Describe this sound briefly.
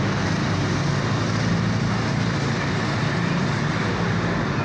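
Steady background noise: a low hum under an even hiss, with no distinct event standing out.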